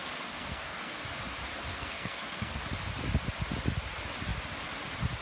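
Steady rushing of a mountain stream cascading through a rocky gorge, with low, irregular thumps over the second half, the loudest about three and three and a half seconds in.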